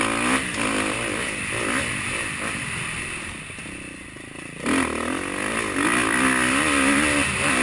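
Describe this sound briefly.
Dirt bike engine revving up and down with the throttle during off-road trail riding, heard from the bike itself, with clatter from the bike over rough ground.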